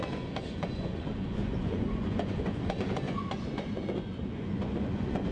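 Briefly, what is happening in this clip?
Freight cars of a passing mixed freight train rolling by close up: a steady rumble of steel wheels on rail, with rapid clicks as the wheels cross the rail joints.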